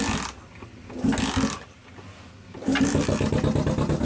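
Honda CB250 motorcycle engine being cranked in two short bursts that don't catch, then firing about three seconds in and running at a steady idle.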